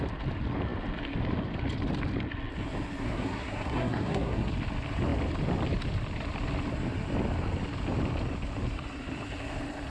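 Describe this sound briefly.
Mountain bike riding a dirt singletrack, the tyres and frame rattling over the rough trail while wind buffets the camera microphone. A steady hum runs under it for much of the ride.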